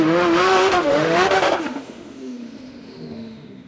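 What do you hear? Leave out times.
A car engine at full throttle, heard from inside a car, pulling hard through the gears.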